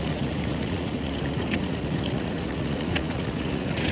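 Wind rumbling on the microphone outdoors, steady throughout, with a few faint clicks; a brighter hiss comes up near the end.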